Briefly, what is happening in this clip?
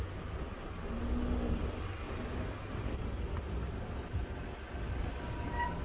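City traffic in a slow, stopped queue: car engines running and idling close by.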